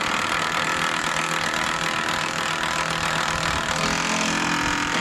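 Cordless DeWalt XR impact wrench running continuously as it drives a shock absorber mounting nut tight, its note shifting slightly about four seconds in, then stopping abruptly near the end.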